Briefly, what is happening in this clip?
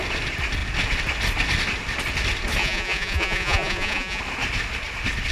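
Passenger train running along the track, heard from an open carriage window: a steady loud rumble and rattle with wheels clicking over the rail joints.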